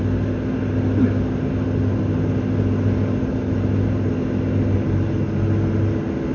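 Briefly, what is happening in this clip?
Steady low electrical hum with a faint even hiss: kitchen room tone.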